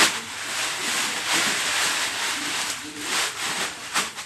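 Thin plastic shopping bags rustling and crinkling as they are handled, a continuous crackly noise with scattered sharper crackles.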